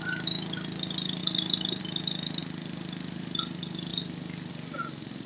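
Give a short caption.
Modified garden pulling tractor's engine running at a low, steady speed, fading gradually as the tractor moves off, with a few faint short high clinks over it.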